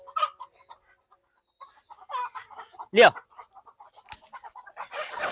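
Chickens clucking in a coop, a run of short calls, with one short loud call about three seconds in. A scuffling, rustling noise rises near the end.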